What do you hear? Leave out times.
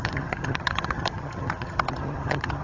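Wind buffeting the microphone outdoors, a steady low rumble.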